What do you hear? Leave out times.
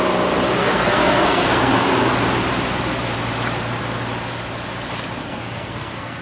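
Motor vehicle passing.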